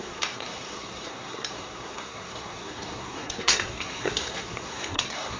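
A few faint, irregular plastic clicks as a baby chews and handles a plastic teether toy with rings.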